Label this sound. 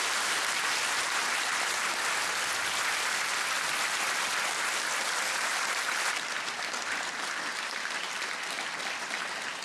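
applause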